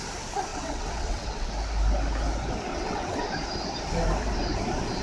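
Steady rushing of a fast river over rocks in a gorge, an even roar with a low rumble underneath.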